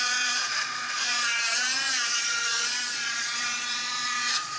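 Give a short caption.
Small USB-powered mini vacuum cleaner running: a steady motor whine whose pitch dips and wavers briefly several times.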